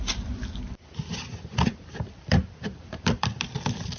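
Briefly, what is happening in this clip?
Clear slime being squeezed, stretched and pressed by hand, giving off many sharp irregular clicks and pops.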